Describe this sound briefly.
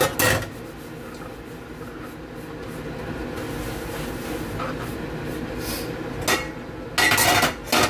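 Dishes, pots and lids clattering against each other and the stainless steel sink while being washed by hand.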